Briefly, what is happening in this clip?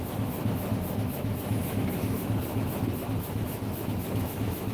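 GTHQ-500×2 double-line plastic bag making machine running at speed, with a rapid, even clatter over a steady low hum.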